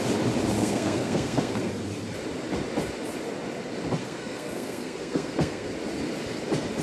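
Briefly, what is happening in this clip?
A JR Hokkaido Lilac limited express train running at speed, heard from inside the carriage.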